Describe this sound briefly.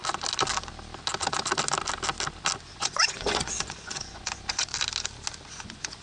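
Nuts being tightened by hand tool onto the solar panel bracket bolts from under the van roof: a few single knocks.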